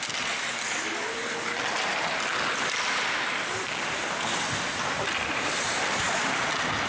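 Ice hockey play: a steady hiss of skate blades scraping the ice, mixed with the general noise of a busy rink.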